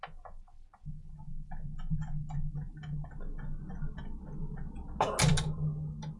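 Small metal clicks and scraping from a tool working a stubborn screw with a stripped thread in a laptop's plastic base. A low hum runs through the middle, and two louder, sharp noises come near the end.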